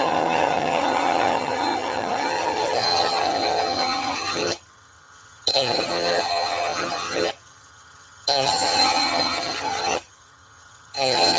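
Dremel rotary tool with a sanding drum, running at about speed 4, grinding down raised plastic details on a model kit part. It runs in four stretches of a few seconds each: the motor whine wavers in pitch while grinding and drops away at the end of each run.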